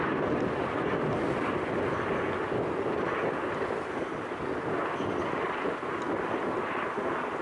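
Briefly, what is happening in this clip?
Light helicopter passing overhead.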